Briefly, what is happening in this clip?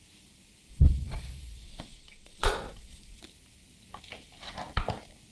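A wire hand whisk beating cream in a glass bowl.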